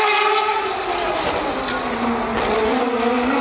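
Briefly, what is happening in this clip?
Mazda 787B's four-rotor 26B rotary engine running at high revs.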